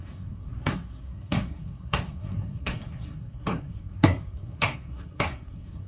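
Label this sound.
tool strikes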